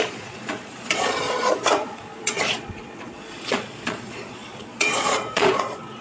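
Metal spatula scraping and knocking against a metal kadai in irregular strokes, every half second to a second, as vegetables and ground spices are stirred. Underneath is a faint sizzle of the masala being sautéed with a splash of water.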